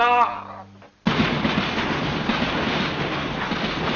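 A man's rapid staccato 'tatata' chant fades out within the first second. After a sudden cut comes the steady din of a yakitori grill shop: an even, hiss-like grill sizzle and room noise, with faint clinks.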